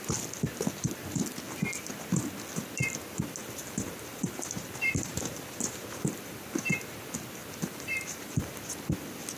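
Feral pigeons pecking seed off a wooden tray feeder: soft, irregular beak taps on the board, about two a second, with a short pause near the end.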